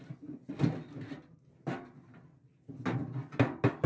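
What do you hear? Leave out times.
Pieces of firewood knocking and clattering against a metal wood-burning stove as it is loaded, in a string of sharp knocks with short pauses.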